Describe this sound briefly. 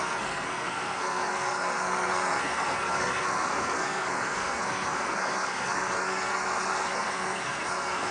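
Quad City Challenger II ultralight's engine and propeller droning steadily in level cruise, mixed with wind rushing over the wing-mounted camera, and a thin high whine.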